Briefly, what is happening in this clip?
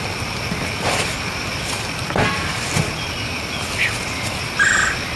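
Scattered knocks and scuffs as a donkey bumps and mouths a large inflatable ball and shifts its hooves on leaf-littered dirt.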